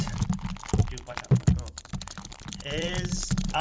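1985 He-Man plastic action figures being handled and knocked together right at the microphone: a run of quick plastic clicks and taps, with dull thumps of the figures bumping the mic about a second in and again half a second later.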